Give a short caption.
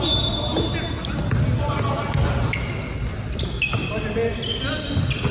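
Basketball game in a gym: a ball bouncing on the hardwood court, sneakers squeaking now and then, and players calling out to each other, all echoing in a large hall.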